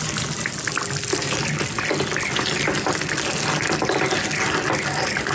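Thick curry gravy bubbling in a kadai: a steady sizzle with many small, irregular pops. Later a wooden spatula stirs through it.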